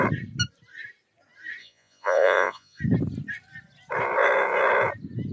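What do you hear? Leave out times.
Domestic fowl calling.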